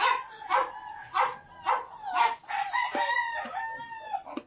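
Puppies yipping and whining, excited for their food, in a string of short sharp calls about twice a second. About three seconds in, a long drawn-out call is held for over a second.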